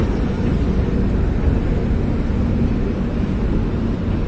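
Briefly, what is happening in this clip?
Express train's passenger coaches rolling past on departure: a steady rumble with scattered clicks of wheels over rail joints.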